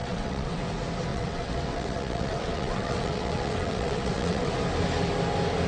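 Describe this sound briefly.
Massachusetts Central diesel locomotive running past at low speed, its engine drone growing steadily louder as it comes up, with the rolling rumble of the covered hopper cars behind it.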